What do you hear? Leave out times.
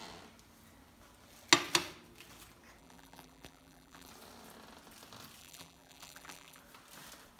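Paper plates rustling and crinkling as a baby handles them.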